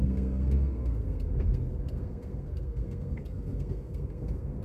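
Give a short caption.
Car engine and road rumble heard from inside the cabin as the car creeps through a junction.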